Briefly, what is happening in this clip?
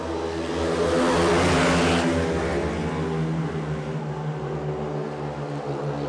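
A pack of four speedway motorcycles racing, their 500 cc single-cylinder methanol engines making a steady many-toned drone.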